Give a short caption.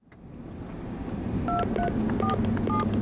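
Telephone keypad tones.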